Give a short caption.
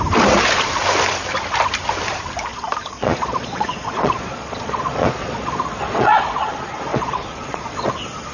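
Short chirping animal calls repeating.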